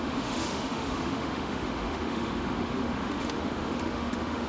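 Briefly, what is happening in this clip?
Car interior road noise while driving.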